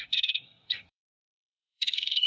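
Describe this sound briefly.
Prenjak (prinia) calls, the agitated 'ribut' calling used as a lure to draw in wild prenjak: quick, sharp chattering phrases repeated in dense runs.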